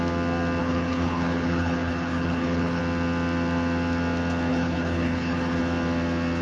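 Small engine running steadily with an even droning hum, typical of a portable fire pump feeding a firefighter's hose line.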